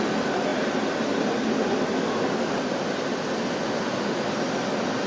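Steady rushing noise from a standing steam-hauled vintage train.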